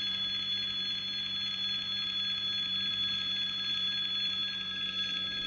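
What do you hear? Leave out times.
Level-crossing warning bell ringing continuously.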